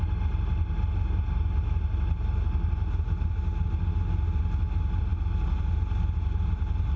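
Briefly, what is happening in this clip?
A vehicle driving at steady cruising speed on an open highway: a constant low rumble of road and engine noise with a steady hum over it, unchanging throughout.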